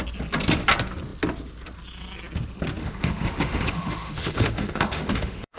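Lambs' hooves clattering and knocking on a livestock trailer's floor and ramp as they jump out, with a lamb bleating about three seconds in.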